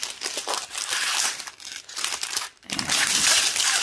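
Strip of small clear plastic bags of diamond painting drills being handled, crinkling in several bursts with short pauses, loudest near the end.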